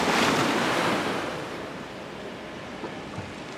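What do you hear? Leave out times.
Sea waves washing in against a concrete seawall.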